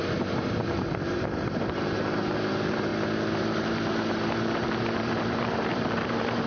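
Motorcycle engine running steadily while the bike cruises along, with wind noise on the microphone.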